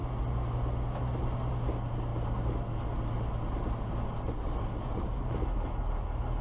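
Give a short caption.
1973 M342A2 2½-ton army truck's multifuel diesel engine pulling through the gears while driving.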